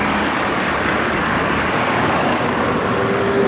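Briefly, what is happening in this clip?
Battery-powered toy train running along its track: a steady mechanical whir that swells slightly a couple of times.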